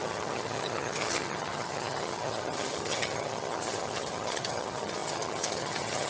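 Pot of water at a rolling boil on the stove, a steady bubbling hiss with faint crackles, as fresh fettuccine is dropped in. A low steady hum runs underneath.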